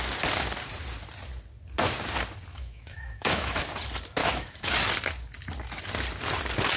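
Large banana leaves and dry leaf litter rustling and crackling as a cut banana plant is pulled down and handled, with four sharp knocks spread through. The second knock is the loudest.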